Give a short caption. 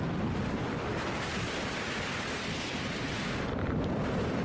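Wind rushing and buffeting over the microphone of a tandem skydiver's camera, a steady rushing roar with brief hissier gusts a few times.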